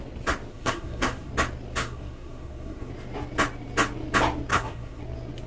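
Light clicks from a bicycle chain being oiled drop by drop, the bottle nozzle working along the links: a run of five evenly spaced ticks, a pause, then four more, about two and a half a second.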